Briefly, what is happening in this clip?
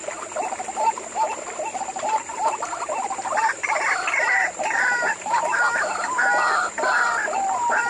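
White-breasted waterhen calls: a continuous run of repeated croaking notes.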